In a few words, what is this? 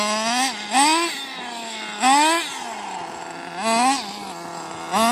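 RC car engine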